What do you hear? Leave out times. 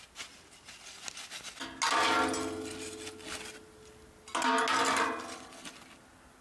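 Rusty steel grill frame and rods of a shawarma oven being handled and fitted together: a series of metal clanks, about a dozen, each ringing on briefly as it fades.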